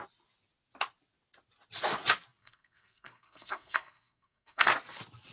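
Paper rustling as the pages of a picture book are turned and handled, in several short bursts.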